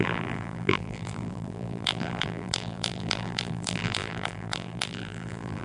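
A small hammer tapping on a rock: one tap about half a second in, then a quick run of about eleven sharp taps, roughly three a second, that stops about four and a half seconds in.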